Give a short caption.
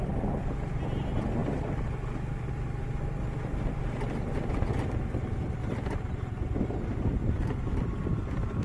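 Wind buffeting the microphone outdoors: a steady low noise.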